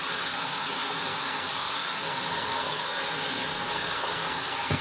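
Handheld hair dryer blowing steadily on damp hair, a loud, even rush of air, with one brief low bump near the end.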